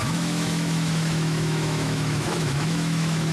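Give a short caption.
Honda X4's over-bored inline-four engine, with FCR carburettors and a titanium exhaust, running on a chassis dyno.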